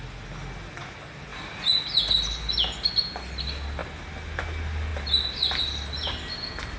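Birds chirping in two bursts of short, high, falling calls, over faint footsteps on concrete stairs and a low rumble.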